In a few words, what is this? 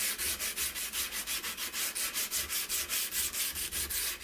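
sanding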